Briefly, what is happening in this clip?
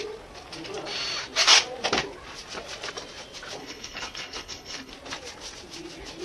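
Wooden slats of an IKEA LÖNSET slatted bed base clicking and knocking in their holders as they are handled.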